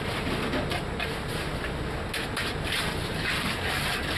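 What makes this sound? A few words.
trowel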